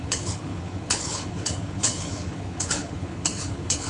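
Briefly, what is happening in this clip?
Wok spatula scraping and knocking against a wok while stirring simmering tofu, tomato and mushroom in broth.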